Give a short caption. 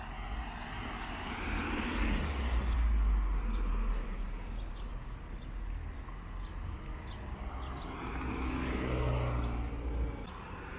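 Street traffic: several cars pass one after another, each engine rumble swelling and fading.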